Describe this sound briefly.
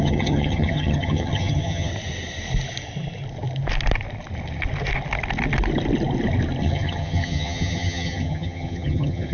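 Water sloshing and trickling in uneven swells.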